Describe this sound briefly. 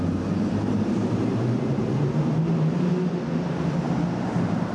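Lexus GS300's inline-six engine running through its custom-fabricated axle-back exhaust as the car drives, the revs rising and falling several times.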